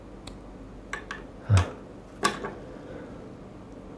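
Small scissors snipping fishing line, trimming the tag end of a freshly tied FG knot close: a handful of sharp clicks, the loudest about two and a half seconds in.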